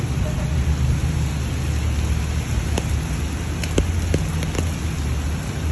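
Steady rain falling on wet pavement and puddles, with a low rumble underneath and a few sharp drop ticks between about two and a half and four and a half seconds in.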